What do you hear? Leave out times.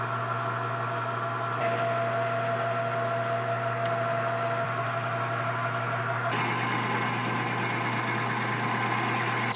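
Metal lathe running steadily while a drill held in the tailstock cuts into a spinning bronze bar.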